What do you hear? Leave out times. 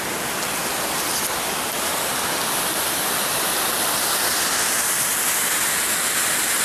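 River water rushing over rocky shoals and ledges.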